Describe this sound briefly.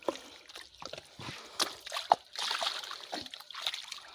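Irregular splashing and sloshing in a shallow muddy pool where a large fish is trapped.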